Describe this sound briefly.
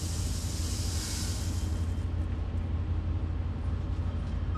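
Excavator engine running steadily, heard from inside the cab.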